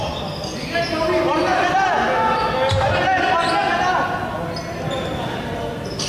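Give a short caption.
Basketball game sounds on an indoor hardwood court: the ball bouncing as players dribble it.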